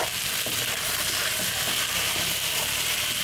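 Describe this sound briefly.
Seasoned chicken pieces sizzling steadily in a hot pot while a wooden spoon stirs them, with a few sharp knocks of the spoon against the pot.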